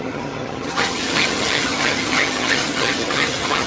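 Hand rolling and pressing a ball of soft yeast dough on a floured granite counter: a soft rubbing that repeats about three times a second, starting about a second in, over a steady low hum.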